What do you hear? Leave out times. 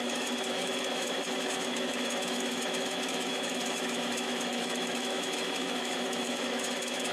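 Harbor Freight 7x10 mini lathe running steadily with a constant whine, its chuck spinning an aluminium Husqvarna 272 chainsaw piston.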